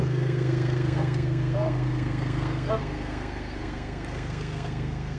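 A steady low mechanical hum, like a motor running, holding a constant pitch throughout and easing slightly in the second half.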